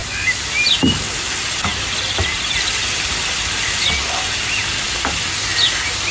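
Onion and spice masala sizzling in a frying pan on a gas hob while it is stirred with a wooden spoon, with a few knocks of the spoon against the pan, the loudest about a second in.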